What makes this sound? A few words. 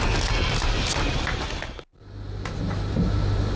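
clicks and hum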